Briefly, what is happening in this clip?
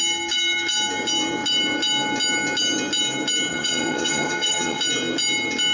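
Railroad crossing warning bells.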